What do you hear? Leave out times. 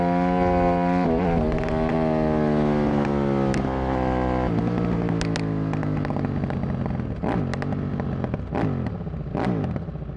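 Aprilia SXV550 supermoto's V-twin through a full Silmoto exhaust, accelerating hard through several gear changes, its pitch climbing and dropping back at each shift.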